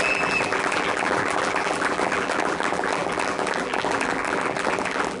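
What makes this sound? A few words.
applause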